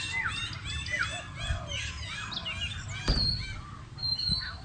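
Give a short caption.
Many small birds chirping and twittering together, with overlapping short high calls and quick pitch glides.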